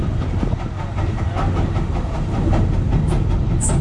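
Case 150 hp steam road traction engine running at about 190 RPM under heavy Prony-brake load, its exhaust barking in quick, steady beats. A few sharp ticks sound near the end.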